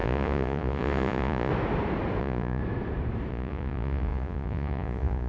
Budapest, Bajcsy-Zsilinszky út, Hungary - (-191) Platform at Bajcsy-Zsilinszky út metro station
Stereo recording from a platform at Bajcsy-Zsilinszky út metro station in Budapest.
recorded with Zoom H2n
posted by Katarzyna Trzeciak